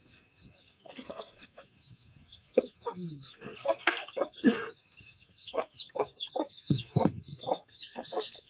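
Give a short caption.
Domestic chickens clucking and chirping over a steady high-pitched drone.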